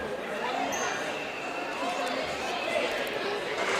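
Basketball bouncing on a hardwood gym floor, soft and faint, as a player dribbles at the free-throw line before shooting. A low murmur of spectators' voices fills the hall.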